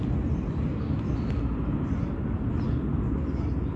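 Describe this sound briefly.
Outdoor ambience recorded while walking with a handheld camera: a steady low rumble of wind on the microphone, with scattered sharp ticks of footsteps and handling.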